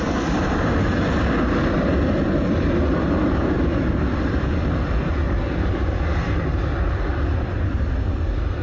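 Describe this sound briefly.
Twin-engine Airbus jet airliner's engines at takeoff power as it rolls down the runway.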